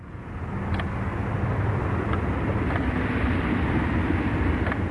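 Aquarium pump humming steadily under a hiss of moving water, with a few faint clicks; it fades in at the very start.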